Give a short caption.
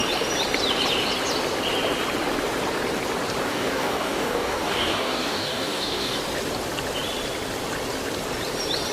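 Steady rush of flowing water.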